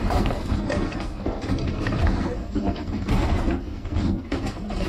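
A crowd of racing pigeons flapping and jostling over a hand of peanuts: a dense, irregular flurry of wingbeats and clattering.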